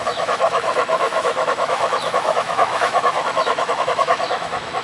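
Young German Shepherd panting close by with its tongue out, in quick, even breaths that ease off near the end.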